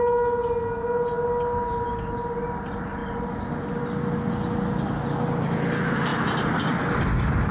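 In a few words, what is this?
siren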